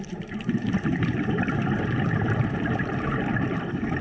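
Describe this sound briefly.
A scuba diver breathing through a regulator underwater.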